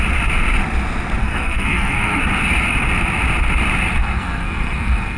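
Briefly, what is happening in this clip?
Bicycle riding along an asphalt road, the wind and tyre noise of the ride heard on a bike-mounted camera's microphone.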